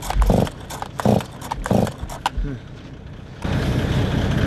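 Stihl chainsaw being pull-started: several quick rips of the recoil starter cord about two thirds of a second apart, the engine not catching, which the man takes as a sign the air filter needs cleaning. About three and a half seconds in, a steady rushing noise begins abruptly.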